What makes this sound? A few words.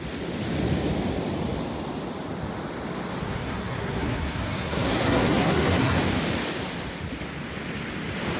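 ocean waves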